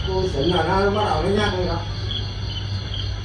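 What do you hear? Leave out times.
Crickets chirping steadily in an even, pulsing chorus over a low steady hum.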